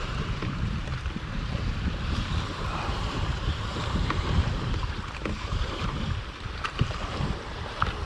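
Wind buffeting the microphone in an uneven low rumble, over water lapping at the shore rocks, with a few faint clicks scattered through.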